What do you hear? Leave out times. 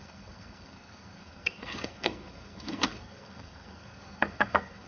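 Wooden spoon stirring a creamy sauce in a nonstick frying pan, with scattered scrapes and taps against the pan.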